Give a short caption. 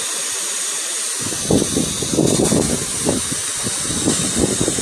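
Coal-fired 16 mm scale live steam model locomotive (Edenhouse 'Ralph') letting off steam in a steady, high, even hiss.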